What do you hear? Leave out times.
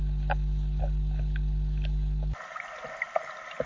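Underwater recording.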